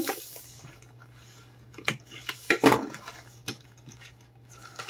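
Hands handling a thin cardboard box packed with wooden coffee stirrers. There is a brief scrape, then a few sharp taps and knocks as the box is turned and its end is worked open; the loudest comes about three seconds in.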